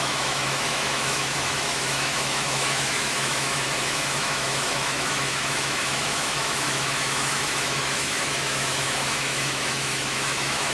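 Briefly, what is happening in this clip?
Gas torch flame burning with a steady hissing rush, heating the steel wrench so it can be bent.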